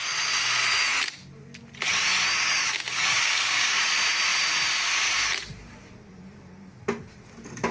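DeWalt cordless drill spinning a non-woven abrasive (Scotch-Brite type) pad against a Honda PCX125 variator pulley face, taking off the belt's glaze and marks. It runs in two bursts, a short one and then one of about three and a half seconds after a brief pause, with a high whine. Two light clicks come near the end.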